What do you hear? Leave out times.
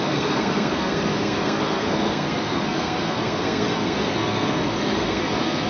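Industrial water chiller (150,000–163,000 kcal/h chilled-water unit) running on test, its refrigeration compressors working: a steady, loud machinery drone with a constant low hum.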